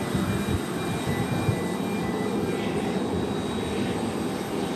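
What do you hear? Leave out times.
A jet airliner's turbine running steadily on the apron: an even rushing noise with a high whine through it.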